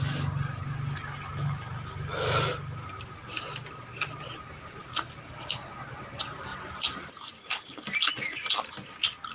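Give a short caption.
Close-miked eating sounds: wet chewing of rice and greens, with fingers working the rice against a steel plate. Sharp clicks are scattered throughout.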